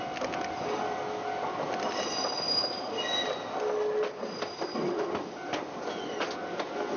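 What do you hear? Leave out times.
Shizuoka Railway 1000 series electric train passing close by through the crossover, its wheels squealing in short high bursts and clicking over the rail joints and points.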